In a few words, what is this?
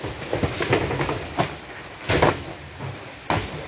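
knocks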